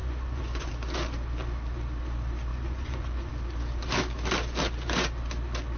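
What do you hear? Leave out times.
Handling noise of a chalk-art mesh transfer sheet being peeled up off a painted surface.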